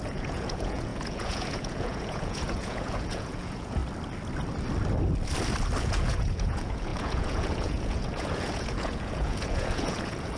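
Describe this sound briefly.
Sea water sloshing and splashing around a camera held at the ocean surface, with surf and wind buffeting the microphone.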